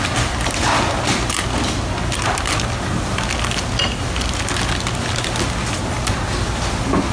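Plastic bag crinkling and rustling as a whole fish is pulled out of it, with scattered knocks on a plastic cutting board, the sharpest about three and a half seconds in, over a steady low hum.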